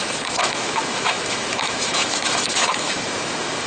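A screwdriver turning a steel screw into a wooden rifle stock: a string of light, irregular clicks and ticks of the tool's bit on the screw head.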